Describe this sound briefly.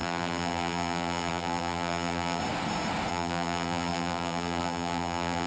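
Steady wind noise on an outdoor microphone in a strong breeze, with a faint, evenly pulsing high-pitched beep beneath it.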